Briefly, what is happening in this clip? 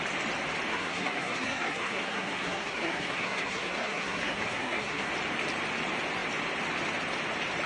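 Steady heavy rain, drops splashing into water in a plastic tub.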